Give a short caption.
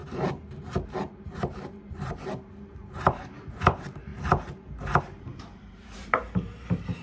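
Chef's knife chopping vegetables on a wooden cutting board.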